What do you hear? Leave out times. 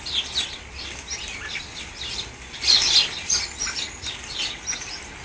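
Small garden birds chirping and tweeting rapidly throughout, with a few brief wing flutters.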